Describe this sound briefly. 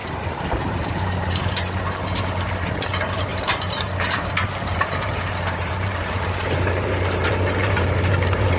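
Tractor diesel engine running steadily.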